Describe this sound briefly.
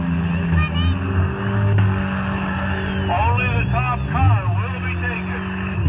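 Several demolition derby cars' engines running and revving at once, their pitch rising and falling, with voices over them.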